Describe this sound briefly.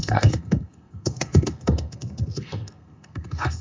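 Typing on a computer keyboard: quick runs of key clicks with short pauses between them, as a name is typed out.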